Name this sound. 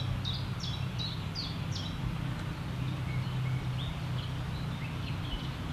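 insect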